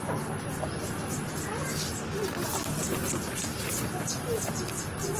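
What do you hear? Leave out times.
A sheet of paper rustling and crinkling as hands fold and crease it into a paper airplane.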